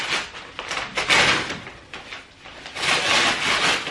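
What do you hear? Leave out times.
Brown kraft paper crinkling and rustling in irregular bursts as it is pulled off a potted plant, louder in the first two-thirds and softer after.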